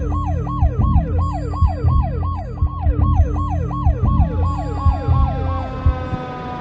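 Ambulance siren sounding a fast repeating wail that falls in pitch about three times a second, over a low rumble. A little past halfway the quick sweeps give way to slower tones sliding downward.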